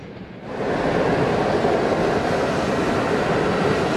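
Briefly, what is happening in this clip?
Electric locomotive-hauled passenger train running over railway points, its wheelsets clattering through the turnouts.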